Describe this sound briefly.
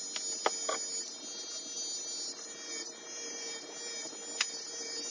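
Corded electric pet clipper running with a faint steady hum while shaving a cat's fur.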